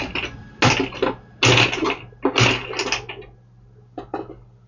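Knocks and clatter of hard objects being moved about while someone rummages: four loud knocks roughly a second apart, then two faint clicks near the end.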